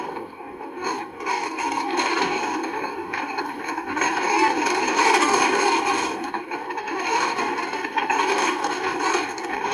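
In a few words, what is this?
roller coaster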